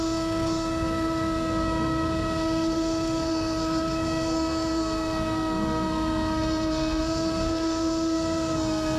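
Electric motor and propeller of an FPV flying wing at high throttle, heard from its onboard camera: a steady high-pitched drone held at one pitch, dropping slightly near the end, with wind rushing over the microphone.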